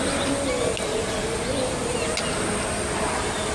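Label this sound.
insect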